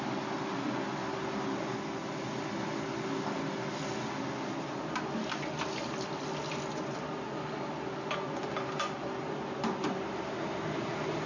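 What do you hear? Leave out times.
Water running from a kitchen tap into a steel sink, steady over a low hum, with a few light clicks and clatters of kitchenware.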